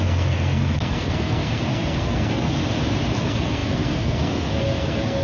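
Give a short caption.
Articulated tram running through a covered terminal, a steady low noise.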